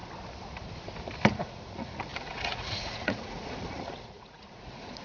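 Open canoe being paddled: paddle strokes and moving water over a steady rushing noise, with scattered small knocks and one sharp knock a little under one and a half seconds in.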